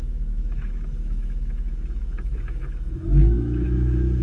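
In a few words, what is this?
outboard motor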